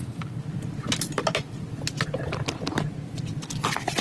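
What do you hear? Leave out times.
Thin metallic foil sheet and paper being handled, crinkling and rustling in short irregular bursts.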